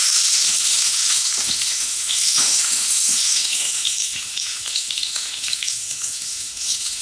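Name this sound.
frying onions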